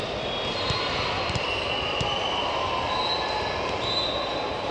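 Steady loud din of a busy multi-court indoor volleyball hall, with sneakers squeaking on the hardwood floors on and off and a few short thuds of balls being hit.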